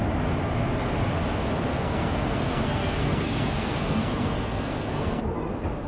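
WAP4 electric locomotive and its passenger coaches rolling past close by as the train runs in along the platform: a steady, loud rumble of wheels on rails. It is brightest while the locomotive passes, and the hiss eases a little about five and a half seconds in as the coaches follow.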